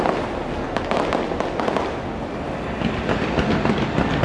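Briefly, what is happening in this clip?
Aerial fireworks display: a continuous barrage of launches and bursting shells with crackling.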